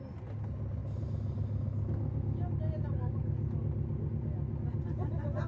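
Cummins ISL9 diesel engine of a 2011 NABI 416.15 transit bus, heard from on board, with a steady low drone that grows louder about half a second in as the bus pulls ahead, then holds.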